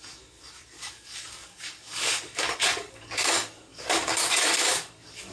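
Hand tools and metal parts being handled on a workbench: a run of scraping and clattering sounds, loudest from about three to four and a half seconds in.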